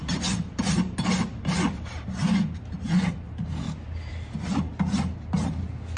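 Farrier's rasp filing a horse's hoof wall in rough back-and-forth strokes, about two to three a second, dressing the hoof after trimming. A sharp knock sounds about five seconds in.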